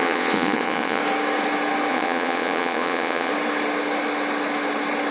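Longer Orange 30 resin LCD 3D printer running mid-print: a steady hum from its motor and cooling fans. A fainter, higher tone in it stops about two and a half seconds in.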